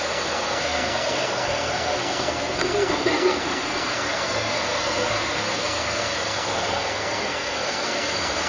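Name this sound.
noise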